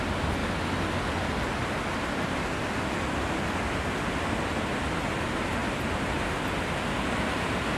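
Steady, even roar of ocean surf breaking along a sandy beach, blended into one continuous wash with no single waves standing out.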